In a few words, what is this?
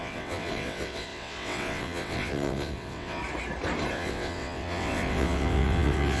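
diesel train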